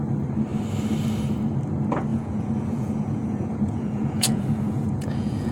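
A steady low mechanical hum, with a faint knock about one and a half seconds in and a sharp click about four seconds in.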